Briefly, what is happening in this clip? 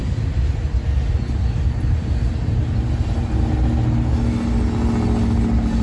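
Covered hopper cars of a freight train rolling past: a steady low rumble of steel wheels on the rails.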